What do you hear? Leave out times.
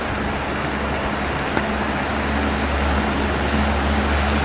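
Steady rush of water in a flooded street.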